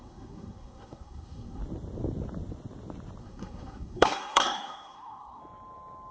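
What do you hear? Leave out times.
Three pistol shots from a Ruger LCP II .380 pocket pistol, each followed a moment later by the clang of a steel target being hit, which rings on with a fading tone.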